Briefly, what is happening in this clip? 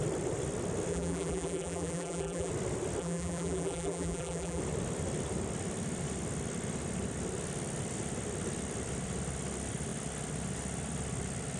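Lazair ultralight's twin engines running steadily at low power as it rolls along the runway, with wind noise on the microphone.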